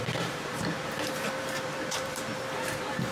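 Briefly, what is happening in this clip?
Plastic top-loader card holders handled and set down on a table: a scattering of sharp clicks and taps.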